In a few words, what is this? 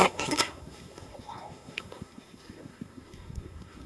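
cough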